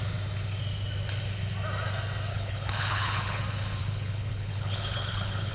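Indoor badminton hall ambience: a steady low hum under a few sharp shuttlecock hits from nearby courts and muffled voices, loudest about two and a half seconds in.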